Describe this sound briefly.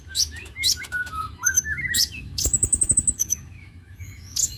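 Male Van Hasselt's sunbird (kolibri ninja, 'konin') singing in a cage.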